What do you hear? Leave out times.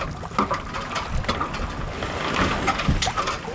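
Water lapping and sloshing against the hull of a sailboat under way, with wind on the microphone, scattered small knocks and clicks, and a few low thumps.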